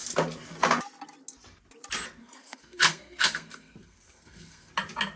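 A series of sharp clattering knocks of hard metal and plastic parts as a mini electric instant water heater is handled and fitted onto a tiled wall.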